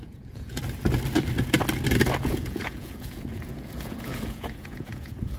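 Rustling and knocking as things are handled in a black plastic bin, busiest between about a half and two and a half seconds in, then scattered clicks.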